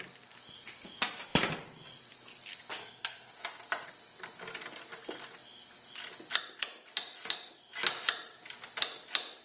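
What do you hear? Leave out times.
Cordless drill/driver whirring briefly as it backs out an 8 mm bolt holding the plastic coolant reservoir of a Kawasaki KLR 650. Many small clicks and taps follow as bolts, the tool and the plastic reservoir are handled.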